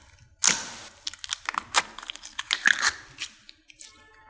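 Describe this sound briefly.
Glossy slime being pried and pulled out of a small plastic pot, giving a run of sharp sticky pops and crackles.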